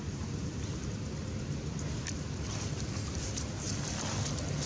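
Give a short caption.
Steady outdoor background noise, even and hiss-like, with a few faint crackles.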